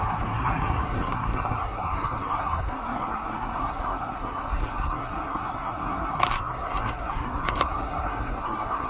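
Steady wind and road rumble from riding along a paved street, with two sharp rattling clicks about a second apart late on.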